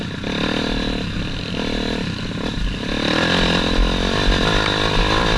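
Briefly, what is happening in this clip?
Dirt bike engine ridden along a rough trail, its pitch rising and falling over and over as the throttle opens and closes, with low thuds throughout.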